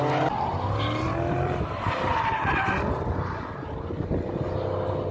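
Drift cars' engines revving up and down while their tyres squeal as they slide sideways through a corner, with a burst of tyre squeal a couple of seconds in.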